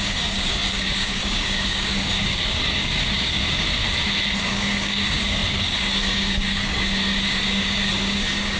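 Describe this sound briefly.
Motorboat engine running at a steady pitch while under way, with water rushing past the hull.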